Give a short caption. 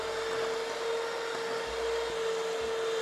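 Electric hand mixer beating whipped egg, sugar and vanilla in a glass bowl, its motor whining at a steady pitch.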